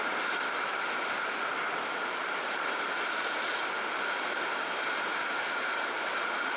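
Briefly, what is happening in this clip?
Steady rush of sea water and wind along the bow of a sailing ship under way.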